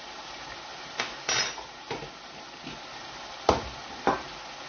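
Spoons and spice containers being handled: about five short knocks and clinks, the brightest a ringing metallic clink about one and a half seconds in and another sharp knock near the end. A steady low hiss runs underneath.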